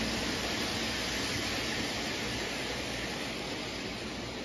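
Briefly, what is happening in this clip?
O gauge Lionel model train (electric locomotive pulling passenger cars) running on three-rail tubular track: a steady rumble of wheels and motor.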